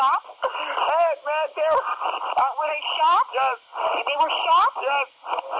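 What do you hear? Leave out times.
Telephone-line recording of an emergency call: a dispatcher speaking and a distraught man crying and wailing, his pitch rising and falling in long arcs.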